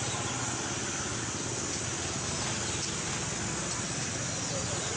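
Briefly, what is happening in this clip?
Steady background road-traffic noise.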